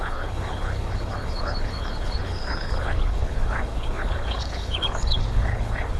Siaudiniai, Lithuania, tractor and landscape
5 May 2012, 16:30